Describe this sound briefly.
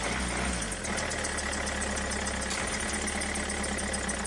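Tractor engine running steadily at idle.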